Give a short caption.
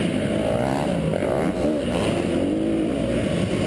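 Motocross bike engine revving hard and easing off again and again while racing on a dirt track, heard up close from the rider's helmet. The pitch rises and falls constantly.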